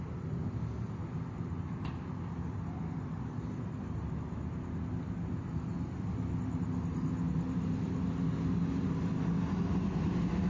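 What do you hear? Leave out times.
Heavy truck engine running as a large truck pulling a long low trailer drives past, with a steady low drone over traffic noise.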